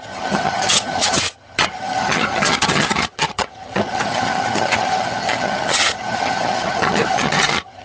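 MIG welder arc crackling and sizzling on sheet steel in short runs that stop and start several times, over the welding machine's steady hum.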